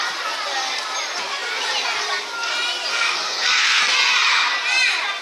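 Many young children's voices chattering and calling out at once, growing louder about four seconds in.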